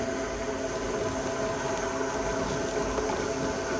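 Pottery wheel running with a steady hum while a wire loop trimming tool shaves a continuous ribbon of clay from the base of an upside-down bowl, a soft, even scraping.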